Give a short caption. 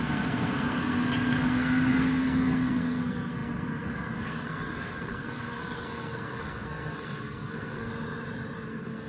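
Fendt 828 Vario tractor's six-cylinder diesel engine working under load as it pulls a Horsch Terrano 5 FX cultivator through the soil.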